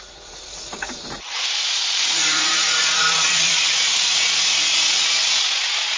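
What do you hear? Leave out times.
Stainless-steel fabrication sounds in a workshop.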